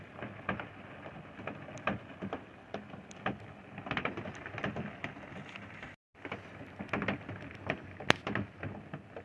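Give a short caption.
Light rain pattering: a dense run of irregular small taps.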